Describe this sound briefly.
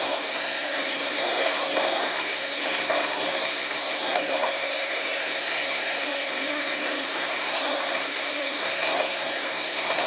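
Electric hand mixer running steadily, its beaters churning a liquid avocado and coconut-milk ice cream base in a steel pot.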